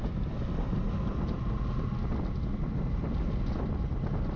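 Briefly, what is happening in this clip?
Yamaha Tracer motorcycle engine running under way, its note rising and falling gently with the throttle, under heavy wind noise on the microphone.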